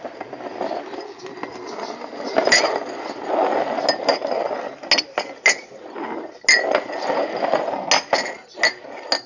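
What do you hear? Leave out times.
Upturned ceramic mugs clinking against each other and knocking on a wooden floor as they are moved around by hand. There are about a dozen sharp clinks at uneven intervals.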